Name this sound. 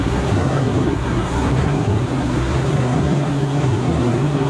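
car engine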